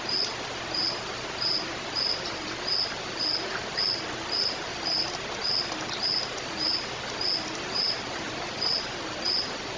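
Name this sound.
insect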